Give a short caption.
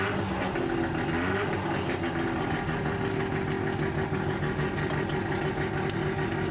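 Audi TT's engine idling steadily, heard from inside its cabin.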